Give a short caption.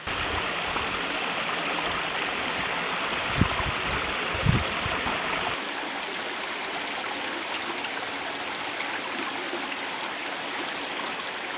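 Stream water splashing and rushing over rocks in a small cascade, a steady sound.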